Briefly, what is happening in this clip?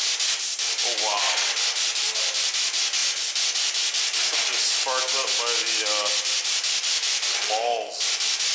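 Spirit box (P-SB7) sweeping through radio stations over an external speaker: a steady, loud, rapidly chopped static hiss.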